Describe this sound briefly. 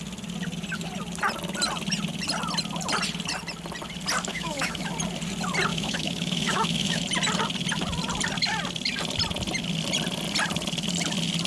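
Sharp-tailed grouse displaying on a lek: a dense chorus of many short clucking, cackling calls and sharp clicks over a low steady hum.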